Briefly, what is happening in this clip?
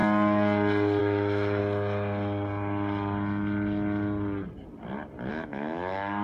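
Radio-controlled model plane's engine running through takeoff and climb.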